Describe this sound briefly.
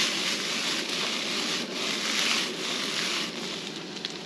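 Diced potatoes sizzling in a frying pan on a two-burner camp stove, with small clicks and scrapes.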